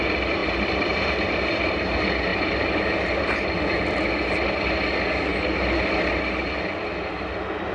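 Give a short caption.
Boeing 747-400 jet engines running during pushback.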